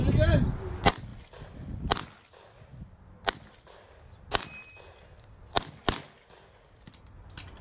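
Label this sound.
pistol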